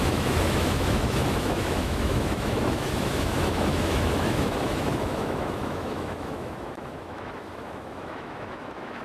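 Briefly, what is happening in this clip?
Wind buffeting the microphone over the rush of churning water and spray alongside a moving boat's hull.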